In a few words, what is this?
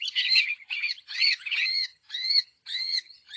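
bulbul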